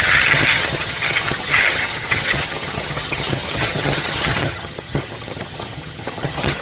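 Crackle and scattered sharp clicks of a worn optical film soundtrack. The crackle is densest in the first two seconds, and there is one loud click about four and a half seconds in.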